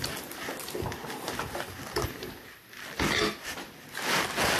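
Gears in a Hangkai outboard's lower unit turned by hand: the replacement pinion meshing with the drive gear in faint rubbing, crunchy clicks, with a louder clack a little over three seconds in. The mesh is still crunchy with the new gear, which the owner hopes will wear in.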